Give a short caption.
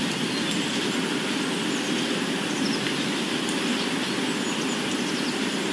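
A steady ambient wash of noise, like an outdoor night soundscape, fades in and holds evenly, with faint scattered high clicks or chirps.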